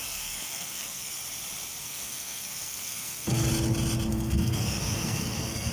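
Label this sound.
espresso machine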